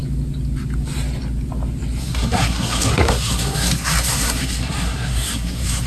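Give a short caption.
A person chewing a mouthful of microwaved doner kebab in soft pitta bread, with small wet mouth sounds over a steady low hum.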